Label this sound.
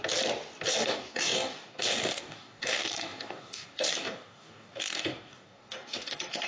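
ratchet wrench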